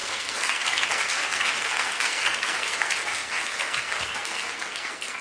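Audience applauding steadily in a lecture hall, fading near the end.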